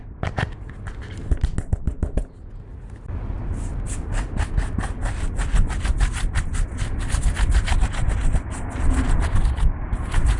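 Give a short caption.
Pressed eyeshadow being scraped and crumbled out of a palette's pans with a thin plastic pick, a fast run of scratchy scrapes and clicks.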